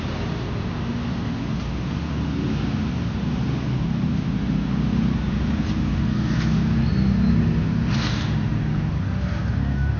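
Steady low rumble of street traffic, with a brief hiss about eight seconds in; the rumble drops off near the end.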